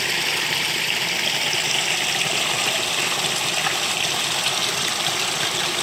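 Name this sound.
creek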